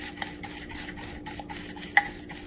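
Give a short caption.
A dauber brush swirled in an open metal tin of saddle soap, its bristles scrubbing the wet soap to work up a lather, with small clicks of the brush against the tin.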